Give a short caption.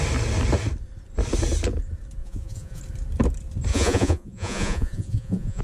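Electric drill with a step bit boring through a plastic boat hull.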